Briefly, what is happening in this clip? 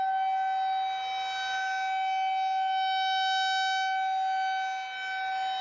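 Federal Signal 2001-130 rotating outdoor warning siren sounding a steady single-pitch alert tone. Its loudness swells and dips as the horn turns toward and away.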